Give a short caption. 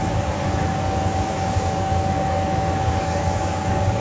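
Compressed-air paint spray gun hissing as it sprays, cutting out briefly several times when the trigger is let go.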